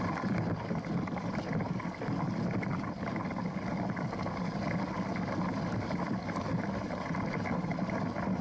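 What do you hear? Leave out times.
Mountain bike rolling over a rocky, leaf-strewn dirt trail: a steady, loud noise of the knobby tyre on the ground and the bike rattling, picked up by a camera mounted at the suspension fork.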